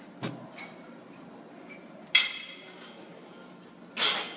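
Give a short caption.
Metal gym weights clanking: several sharp clanks and clinks, some with a brief metallic ring.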